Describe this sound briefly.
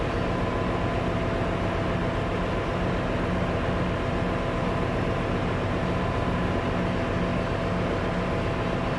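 Ship's engine-room machinery running steadily and loudly, a dense drone with a few constant hum tones. It comes from the auxiliary plant, such as generators and fans; the main diesel engine itself is stopped with its crankcase doors open for inspection.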